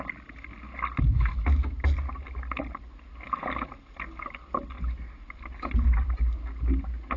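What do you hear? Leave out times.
Stand-up paddleboard being paddled: paddle strokes and water splashing and slapping close against the board, with a few heavier low thumps early on. The sound is picked up close to the water by a camera mounted on the board's deck.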